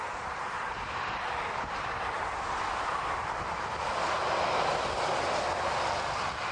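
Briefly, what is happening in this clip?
Road traffic passing at speed.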